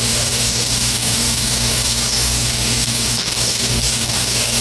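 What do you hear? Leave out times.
Steaks sizzling on a gas grill: a steady crackling hiss, with a steady low hum underneath and a couple of sharp clicks.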